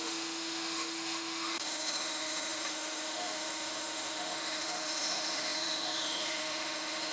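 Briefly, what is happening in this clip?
Bandsaw running with a steady hum while its blade cuts through thick wooden stock, the sawing hiss changing as the wood is fed.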